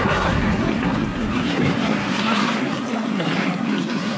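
Muddy floodwater sloshing and splashing against the roadside as the wave from a car crossing the flooded road washes past, over the steady hum of the car's engine. The low rumble thins out over the last second or so.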